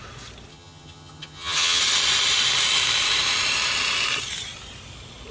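Long draw on a Vandy Vape Capstone RDA on a squonk mod fired at 80 watts: a steady airy hiss of air and vapour pulled through the atomizer, starting about one and a half seconds in and lasting close to three seconds.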